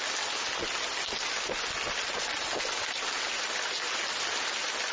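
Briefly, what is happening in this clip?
Steady rain falling: an even hiss with scattered louder individual drops.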